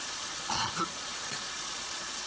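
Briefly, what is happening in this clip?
Kitchen faucet running steadily into a stainless steel sink.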